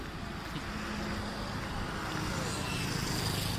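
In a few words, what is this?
background noise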